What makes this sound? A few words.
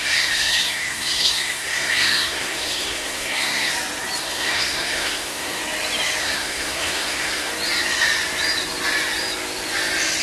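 bird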